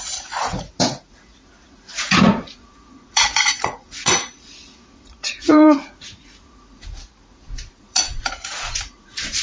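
Utensils clinking and knocking against a plate and a wooden cutting board as slices of pizza are lifted and set onto the plate: a series of separate clinks and knocks with short pauses between them.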